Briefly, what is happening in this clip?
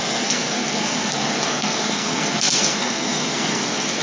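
A utensil scraping and knocking batter out of a stainless steel mixing bowl.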